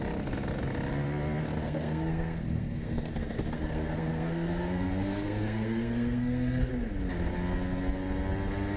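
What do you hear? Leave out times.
Two-stroke Vespa scooter engine under way, its pitch climbing as it accelerates and dropping sharply at a gear change. There is a quick throttle blip.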